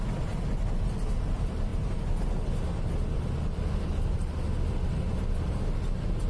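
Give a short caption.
Steady engine hum and road noise heard from inside a vehicle cruising along a highway.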